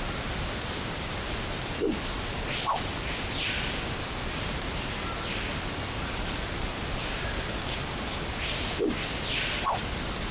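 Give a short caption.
Tropical forest ambience: steady hiss under rhythmic insect chirping.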